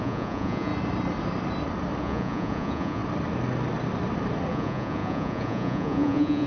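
Steady city traffic noise: a continuous rumble and hiss of road vehicles. A strong held tone comes in near the end.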